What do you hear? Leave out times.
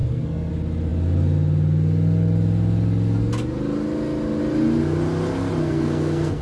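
Turbocharged 351 Windsor V8 of a 1995 Ford Mustang heard from inside the cabin while driving.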